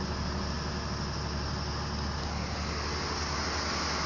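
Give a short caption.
Engine and tyre noise of a moving vehicle heard from inside it.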